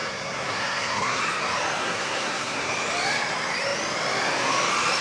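Several electric RC off-road buggies racing, their motors whining in overlapping tones that rise and fall in pitch as they speed up and slow down.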